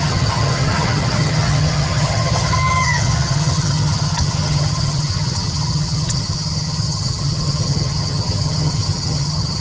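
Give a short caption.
Steady, high insect chorus over a low rumble.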